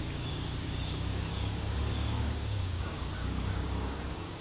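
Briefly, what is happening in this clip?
Ducks calling faintly over a low rumble, with short high chirps repeating several times.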